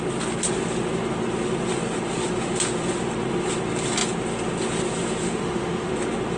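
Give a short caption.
Scissors snipping and crinkling through thick bubble wrap on a parcel, which is hard to cut open: scattered sharp snips and crackles.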